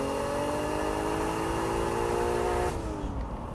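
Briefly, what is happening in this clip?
Car engine accelerating, its pitch climbing steadily.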